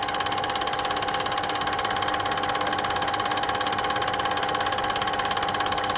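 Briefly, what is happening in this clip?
Steady hum with hiss, several held tones in it: background noise from the transfer of an 8mm cine film, not a sound of the filmed scene.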